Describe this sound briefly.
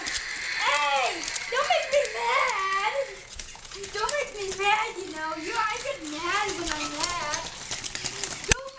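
A child's voice making wordless, wavering monster roars and squeals in play, the pitch sliding up and down almost without a break.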